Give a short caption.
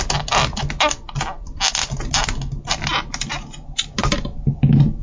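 Plastic statue pieces clicking and tapping against each other as a wing and arm are worked into place on a figure. There is a run of small irregular clicks.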